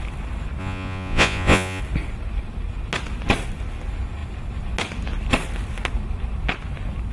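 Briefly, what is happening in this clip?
Aerial firework shots going off.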